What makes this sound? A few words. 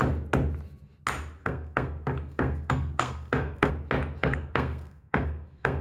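mortar and pestle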